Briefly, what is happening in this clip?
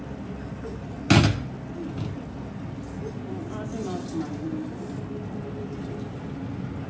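Kitchen cooking sounds.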